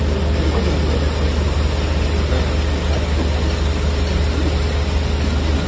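Engine of a ride-on boom sprayer running steadily as it drives along the field rows spraying, a constant low rumble with an even hiss over it.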